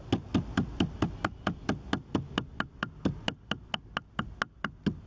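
Cleaver chopping raw fish on a thick round wooden chopping block: a fast, even run of knocks, about four to five strokes a second, as the fish is minced.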